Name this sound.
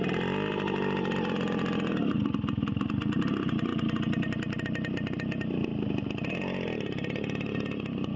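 motorcycle engine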